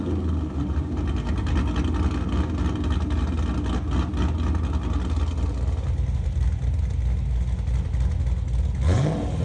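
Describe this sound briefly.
2005 Cadillac CTS-V's LS6 V8, breathing through OBX headers, an X-pipe, electric exhaust cutouts and Dynomax Ultraflow mufflers, idling steadily at the tailpipes.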